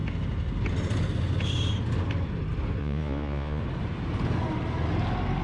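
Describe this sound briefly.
A 420cc small petrol engine running steadily under load, driving an amphibious ATV boat along a paved road through its belt drive.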